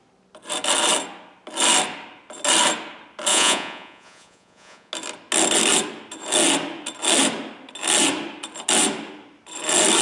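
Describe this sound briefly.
Hand file rasping on the hardened steel tip of a broken screwdriver clamped in a vise, reshaping the damaged tip.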